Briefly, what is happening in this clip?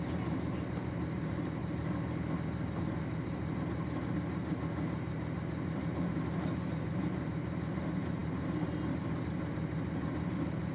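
A 1999 NovaBus RTS bus's Cummins ISC inline-six diesel idling steadily, heard from on board.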